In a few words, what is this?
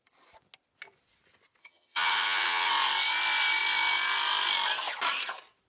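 power saw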